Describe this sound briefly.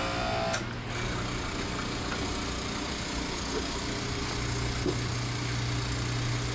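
Steady low cabin hum, with scattered sharp clicks and knocks.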